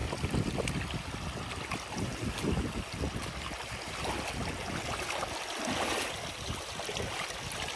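Hiking boots wading through a shallow rocky stream, splashing and knocking on stones with each step over the rush of the flowing water. Wind buffets the microphone, adding a low rumble.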